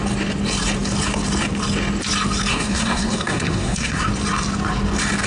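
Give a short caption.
Crunchy chunks of frost and shaved ice being bitten and chewed: irregular crisp crunches, some sharper than others, over a steady low hum.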